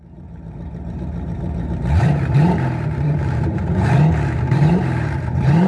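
A car's engine fades in idling, then is revved up and down several times from about one and a half seconds in, with the revs climbing again near the end.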